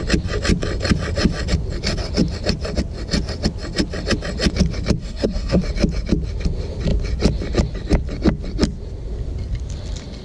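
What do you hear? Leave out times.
Wood being worked by hand with cutting tools.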